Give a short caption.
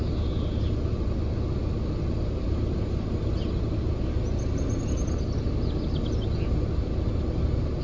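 Outdoor ambience.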